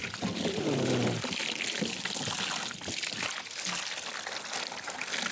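Water from a garden hose splashing and gushing over a scooter's plastic windscreen and front bodywork as a hand rubs it down, an uneven run of splashes and drips.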